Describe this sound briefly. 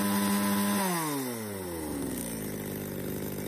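Echo Kioritz CSVE3502G chainsaw's two-stroke engine revving with no cut being made.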